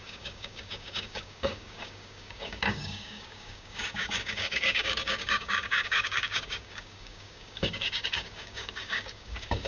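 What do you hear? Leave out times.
Kitchen knife filleting a horse mackerel into three pieces on a cutting board: scraping and rubbing as the blade is drawn along the backbone.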